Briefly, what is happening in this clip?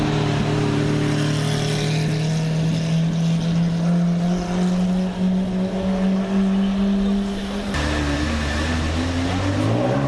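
Supercar engines: a Lamborghini Murciélago's V12 idles with one rev that rises and falls.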